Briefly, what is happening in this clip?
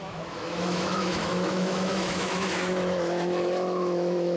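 Mini Cooper S race car's turbocharged four-cylinder engine revving hard, its pitch climbing and dropping again and again through gear changes.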